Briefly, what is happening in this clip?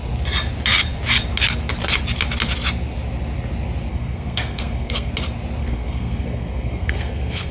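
A thin stick scraping and smearing lithium grease along the steel slide bar of a Wilton 1755 bench vise's movable jaw, in several bursts of short strokes. A steady low hum runs underneath.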